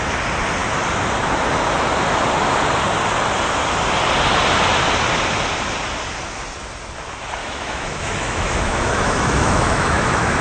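Atlantic surf washing onto a sandy beach: a steady rush of breaking waves that eases off about two-thirds of the way through, then builds again with the next wave.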